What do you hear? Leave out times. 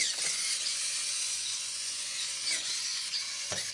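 Continuous-rotation hobby servos driving a small robot buggy, whirring in a few short spurts as it turns and changes speed, over a steady high hiss.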